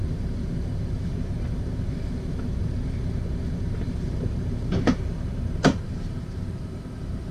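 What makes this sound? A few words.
boat engine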